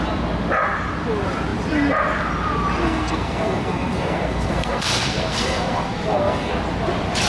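Shetland sheepdog giving a few short barks and yips during an agility run, with two sharp cracks, one about four and a half seconds in and one near the end.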